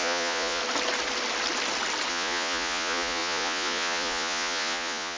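Small creek running steadily over gravel and stones, an even hiss of water.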